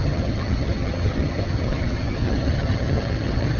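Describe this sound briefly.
Steady rushing noise with wind buffeting the microphone in uneven low rumbles.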